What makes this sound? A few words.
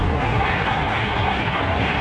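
train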